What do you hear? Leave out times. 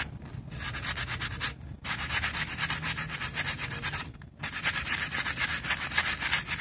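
Sandpaper rubbed back and forth in quick short strokes across the friction linings of motorcycle drum-brake shoes, scuffing off their glazed shiny surface to expose fresh lining. The rasping strokes come in spells broken by a few brief pauses.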